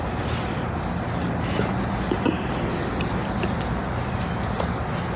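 Steady high-pitched chorus of crickets, with a few soft thumps of bare feet landing on a trampoline mat about one and a half to two and a half seconds in.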